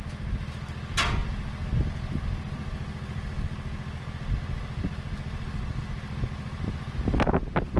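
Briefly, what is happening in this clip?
Wind buffeting the camera's microphone.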